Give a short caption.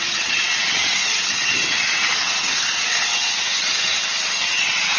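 Electric sheep-shearing handpieces running while cutting through fleece: a steady buzz with a thin high whine that wavers slightly.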